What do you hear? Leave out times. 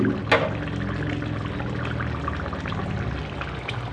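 Chicken curry bubbling and spluttering as it boils in a metal pan, over a low steady hum.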